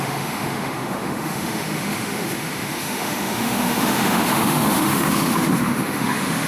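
Steady outdoor traffic noise, with a vehicle passing that rises and fades about four and a half seconds in.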